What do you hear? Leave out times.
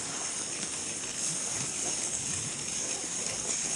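A dog sled running along a snow trail.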